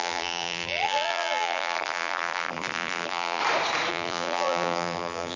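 Squash rally on a show court: a string of sharp knocks of the ball off racket and walls. A short high squeal comes about half a second in, and a fainter one near the end.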